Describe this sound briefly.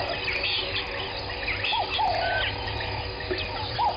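Bird chorus.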